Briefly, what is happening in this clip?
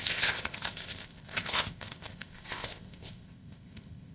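Foil wrapper of a Status basketball trading-card pack being torn open and crinkled by hand.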